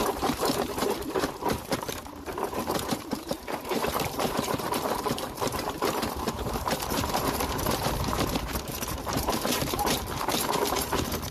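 Fat-tire electric bike with four-inch tyres rolling over loose gravel and stones, tyres crunching and the bike rattling in a dense, irregular patter of knocks, with wind rumbling on the microphone.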